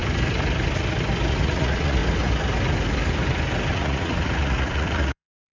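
Truck engines idling in a queue of stationary pickups and light goods trucks: a steady low rumble with a hiss over it. The sound cuts off abruptly about four and a half seconds in.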